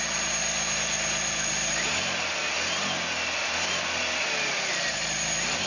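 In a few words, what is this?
car engine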